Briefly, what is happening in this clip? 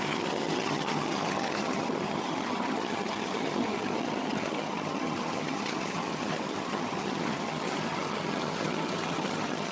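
Built-in blower fan of an airblown inflatable switching on and running steadily, a constant rush of air as the figure fills.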